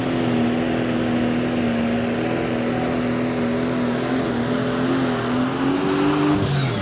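Pulling tractor's engine running flat out at high, steady revs while dragging the sled, its pitch rising a little about six seconds in, then falling away as the revs drop near the end.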